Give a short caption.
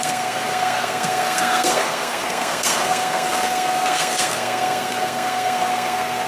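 Steady machine hum with a constant tone, with a few light knocks and scrapes as a cast iron skillet is tilted and shifted on a glass-top electric stove.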